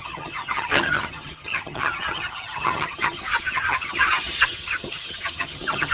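A flock of young white chickens clucking, with many short, overlapping calls. From about halfway through, feed pours with a hiss from a metal pail into their feeder.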